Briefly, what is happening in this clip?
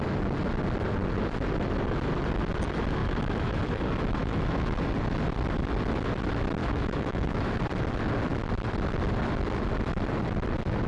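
Heavy, steady wind noise on the microphone over the even drone of a 2010 Triumph Bonneville T100's air-cooled parallel-twin engine cruising at road speed.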